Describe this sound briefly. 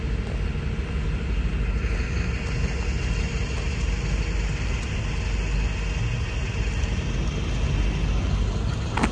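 Steady outdoor street ambience: a low, even rumble with road traffic in the background and a few faint clicks.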